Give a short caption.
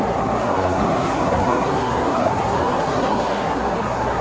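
Steady traffic noise from cars and taxis driving along a multi-lane expressway, swelling and easing gently as vehicles pass.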